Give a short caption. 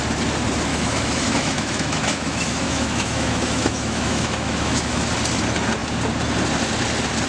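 Heavy demolition excavators with concrete shears at work: diesel engines running under load with a steady low hum, while concrete is crunched and broken rubble clatters and cracks.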